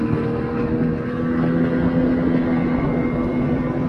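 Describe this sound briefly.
Ski-Doo Expedition Xtreme snowmobile engine running steadily at trail speed, its pitch edging slightly upward.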